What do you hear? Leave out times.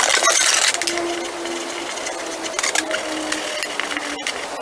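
Marker pen drawing on an inflated latex 260Q modelling balloon: many faint taps and clicks of the felt tip on the rubber, with a few brief scratchy bursts of pen and hand rubbing the taut latex.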